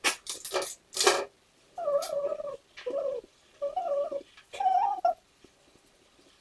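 A cat meowing four times in a row, each call under a second with a wavering pitch, after a few short hissing noises.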